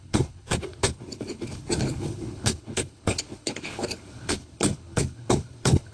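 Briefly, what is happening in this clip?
Steady hammer blows on a steel chisel, chipping brick and mortar.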